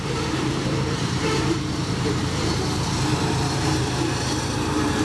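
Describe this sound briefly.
GE ES44AC diesel locomotive (BNSF 6316) passing close by, its GEVO-12 engine running steadily over the rumble of grain hopper cars on the rails.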